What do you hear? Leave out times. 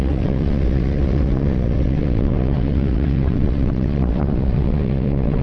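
Steady engine drone of a vehicle running at an even speed, with wind rushing over the microphone.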